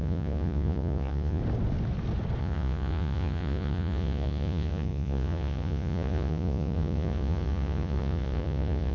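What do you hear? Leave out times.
Loud wind noise buffeting the microphone of a camera on a gravel bike while it rides along a gravel road.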